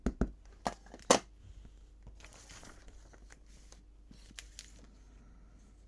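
Craft stamping handled by hand: a few quick taps of an ink pad on a clear rubber stamp, then two sharper knocks, the loudest about one and a half seconds in, then paper sliding and rustling on the work surface.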